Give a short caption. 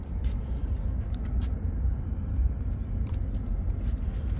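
Steady low rumble with scattered light clicks and ticks throughout.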